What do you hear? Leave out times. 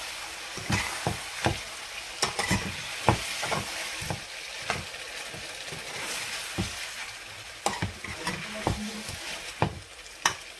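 Chicken pieces in a thick masala sizzling in a frying pan while a spatula stirs them, scraping and knocking against the pan many times.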